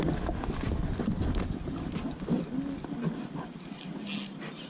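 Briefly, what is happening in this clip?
Oars working in the rowlocks of an inflatable rowing boat: a few irregular knocks and scrapes.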